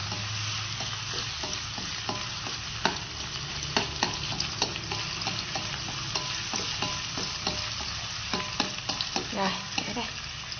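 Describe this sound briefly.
Shallots frying in hot oil in a pan, sizzling steadily while being stirred, with small spatula clicks and scrapes against the pan.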